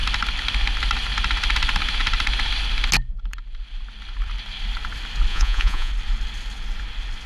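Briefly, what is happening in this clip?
Mountain bike rolling along a rough forest dirt trail, with wind buffeting the microphone as a steady low rumble, plus tyre hiss and small rattling clicks from the bike over the ground.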